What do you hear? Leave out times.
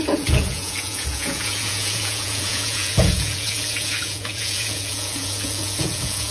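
Shower spray running steadily onto a shower tray and glass door, with a few dull thumps.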